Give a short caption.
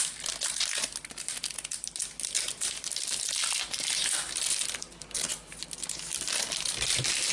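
Foil trading-card booster-pack wrappers crinkling and tearing as packets are handled and opened.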